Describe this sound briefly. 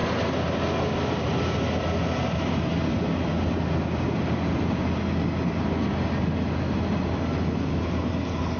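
Nathan P3 air horn on a locomotive crane sounding two long blasts.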